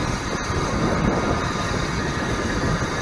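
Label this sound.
steam locomotive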